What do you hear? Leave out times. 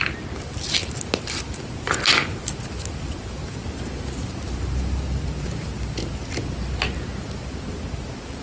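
Plastic doughnut-shaped slime containers being handled and opened.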